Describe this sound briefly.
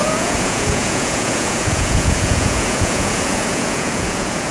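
Hurricane-force wind blowing hard and steadily through trees.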